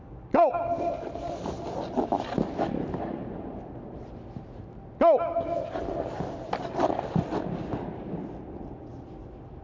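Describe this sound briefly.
Hockey goalie's skates and pads scraping across the ice in repeated lateral pushes in a goaltending drill.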